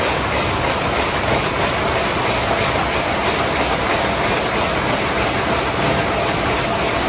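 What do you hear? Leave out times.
Web finishing line with an MBO FC23 UV flood coater running in line: an even, dense machine noise with a steady whine through it, unchanging throughout.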